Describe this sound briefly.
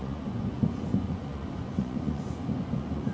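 Passenger train running, heard from inside the carriage: a steady low rumble with frequent short knocks and rattles.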